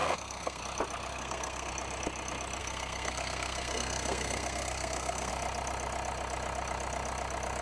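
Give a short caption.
Engine-driven machinery running steadily with a low hum.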